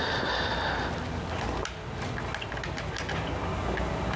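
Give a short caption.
Hands working on grille and bracket hardware: scattered sharp clicks and scrapes over a steady background rumble.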